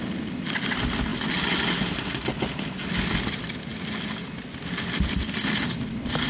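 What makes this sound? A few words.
rustling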